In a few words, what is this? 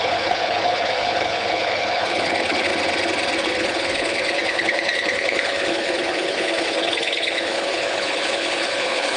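lathe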